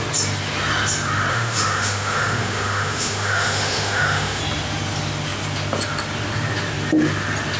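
A crow cawing repeatedly, about two caws a second, stopping about halfway through, over a steady low hum. A single sharp knock sounds near the end.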